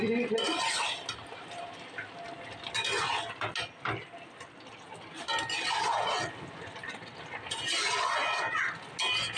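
Metal spatula scraping and clinking against a metal wok while a ridge gourd curry is stirred, in about five strokes a couple of seconds apart.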